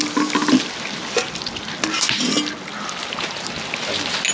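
Chilli con carne simmering in a cast-iron Dutch oven over wood embers: faint liquid bubbling, with a couple of sharp clicks.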